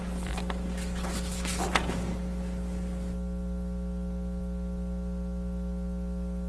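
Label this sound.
applause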